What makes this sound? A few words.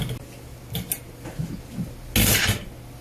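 metal basket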